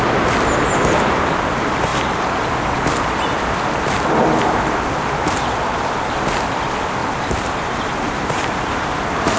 Multiple sounds, footsteps, fountain, helicopter
multiple, random